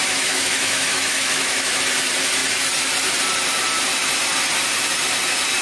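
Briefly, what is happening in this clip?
Large sawmill band saw running with a loud, steady, even rush of noise while it resaws red meranti planks.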